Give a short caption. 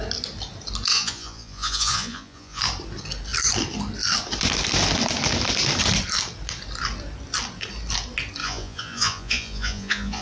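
A child chewing crunchy rolled spicy chips, a Takis knock-off: a string of sharp crunches.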